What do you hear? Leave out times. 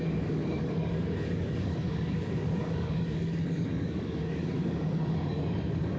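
Freight cars of a BNSF manifest train rolling past: a loud, steady rumble and clatter of steel wheels on rail, with faint high wheel squeal now and then.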